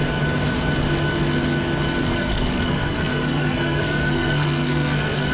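Cabin noise of a Boeing 737-700 taxiing, heard from a window seat beside the wing: its CFM56-7B turbofans run at low taxi power, a steady rush with a high, even whine over it and a low hum that swells and eases.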